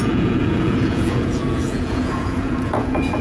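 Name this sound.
restaurant ambience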